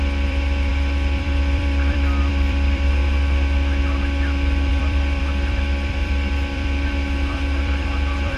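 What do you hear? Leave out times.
Steady cockpit noise of an Airbus A319-115 climbing after takeoff: a deep, even rumble with a steady hum over it.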